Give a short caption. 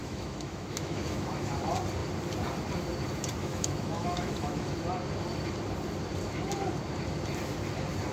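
Steady background rumble of vehicle traffic, with faint distant voices and a few light sharp clicks.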